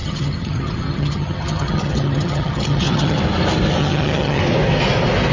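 Airplane flying over, its engine drone growing steadily louder and loudest near the end.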